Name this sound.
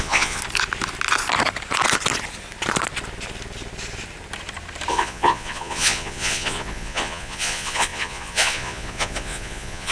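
hand tool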